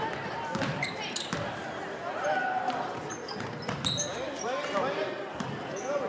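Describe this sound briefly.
Basketball dribbled on a hardwood gym floor, with spectators' voices and shouts ringing through a large gymnasium and a few short high squeaks.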